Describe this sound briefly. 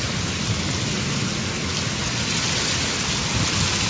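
Heavy rain pouring steadily in a storm, with a choppy low rumble underneath.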